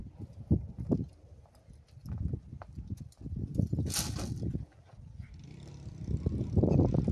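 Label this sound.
motor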